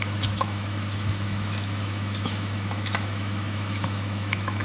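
Scattered light metallic clicks and taps from hands working the blade drum and clamp bolts of an electric hand planer, the sharpest one near the end, over a steady low hum.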